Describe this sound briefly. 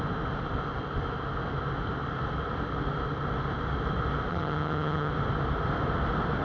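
Motorcycle engine running steadily at cruising speed, mixed with wind and road noise on the bike-mounted camera's microphone.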